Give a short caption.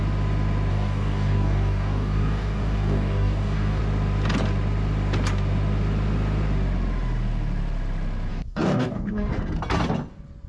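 An engine running at a steady speed.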